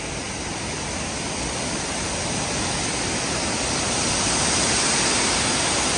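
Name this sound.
waterfall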